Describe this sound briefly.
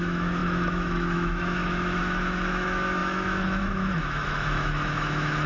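Spec Racer Ford engine at race pace, heard from the car.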